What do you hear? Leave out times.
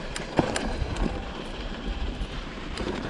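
Mountain bike rolling down a dry, rocky dirt trail: tyres crunching over gravel and stones, with a scattering of sharp clicks and knocks from the bike and its handlebar camera mount.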